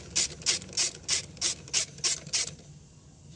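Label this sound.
ratchet wrench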